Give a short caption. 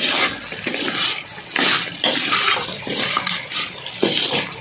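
Water sloshing and splashing irregularly, with light knocks among the splashes, as chicken pieces are washed by hand in water.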